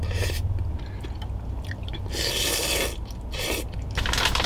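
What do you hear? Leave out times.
A person slurping instant ramen noodles in several short hissing sucks, with chewing between them.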